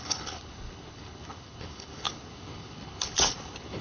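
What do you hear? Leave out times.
A printed plastic wrapper being peeled and crinkled off a plastic surprise-toy ball, in several bursts of rapid crackling, with scattered sharp clicks and taps of hard plastic as the ball is handled and opened.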